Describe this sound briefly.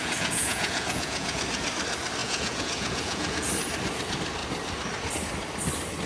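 Indian Railways passenger coaches running past on the rails, the wheels clattering over the rail joints in a fast, steady rhythm.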